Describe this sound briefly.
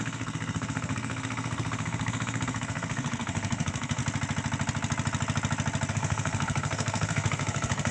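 Hand tractor's engine running steadily with a rapid, even pulse as it tills a flooded rice paddy. It grows louder as the machine comes closer.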